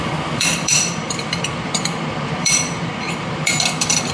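Metal fork clinking and scraping against a ceramic bowl while egg and pecorino sauce is scraped out into the pan: a handful of short, sharp, ringing clinks at irregular intervals.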